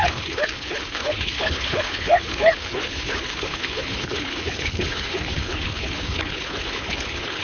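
Wheels of a dog-drawn dryland rig rolling fast over a dirt trail, a steady crunching hiss over a low rumble. A run of short squeaky chirps, about three a second, fades out about two and a half seconds in.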